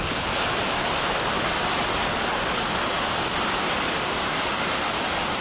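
Atlantic surf breaking and churning against rocks below a cliff, a steady loud wash of water with strong wind buffeting the microphone.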